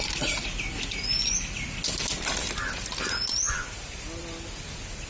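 Handling sounds of fried chicken pieces being dropped by hand from a steel bowl onto rice in a large aluminium pot, with a few sharp knocks, the loudest about two seconds in. Birds chirp in the background with short rising calls.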